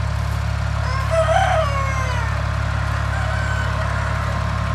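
A rooster crows once, starting about a second in and lasting about a second and a half, its pitch falling at the end. A steady low engine hum runs underneath, and a fainter chicken call comes a little later.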